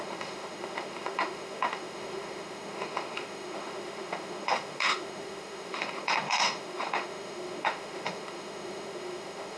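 Scattered small clicks and taps of small hardware being handled while the timing belt is clamped to the Y-axis carriage of a RepRap 3D printer, with the loudest cluster of clicks about six seconds in.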